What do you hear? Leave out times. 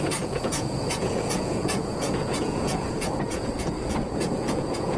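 Steam locomotive setting off while shunting, heard from low beside the rails.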